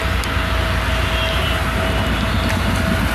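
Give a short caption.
Claas Jaguar 970 forage harvester's MAN V8 diesel engine running as the machine drives along the road: a deep steady rumble with a steady whine over it, growing slightly louder as it comes nearer.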